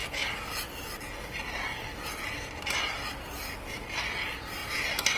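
Metal ladle stirring a cream sauce with melting butter around a stainless steel pot, scraping the pot in repeated faint swishing strokes.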